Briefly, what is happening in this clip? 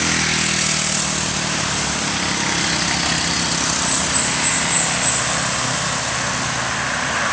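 A MAN TGS 40.400 tractor-trailer's diesel engine running as the truck approaches.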